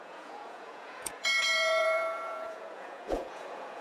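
A single bell-like metallic ring that fades away over about a second and a half, with a sharp click just before it. A short dull knock comes near the end.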